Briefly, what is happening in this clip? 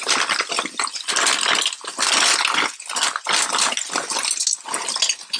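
A crinkly plastic bag of frozen stir-fry vegetables rustling as it is opened and shaken out, and the frozen vegetables landing in hot oil in a skillet and sizzling, in irregular loud bursts.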